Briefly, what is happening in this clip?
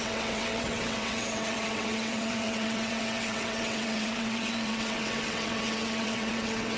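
Horizontal hydraulic cardboard baler running: a steady machine hum with a droning tone over a broad hiss.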